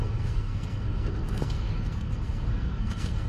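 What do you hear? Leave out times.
A truck engine idling steadily.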